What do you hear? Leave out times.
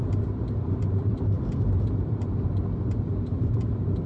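Engine and road noise heard from inside a moving car, a steady low rumble.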